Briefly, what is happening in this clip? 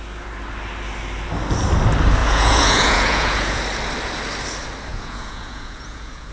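A road vehicle driving past.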